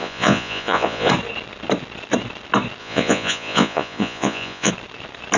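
A fingertip repeatedly poking into a blob of blue store-bought slime, giving faint short sticky clicks, about two or three a second at uneven intervals.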